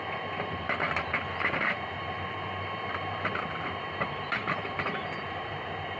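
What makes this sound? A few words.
welding arc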